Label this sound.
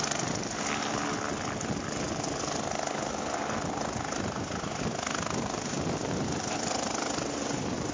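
helicopter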